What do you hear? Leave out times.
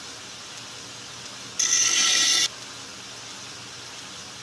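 2x72 belt grinder running.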